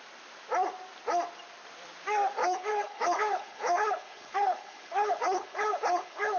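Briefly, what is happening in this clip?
Two coonhounds barking treed at the base of a tree.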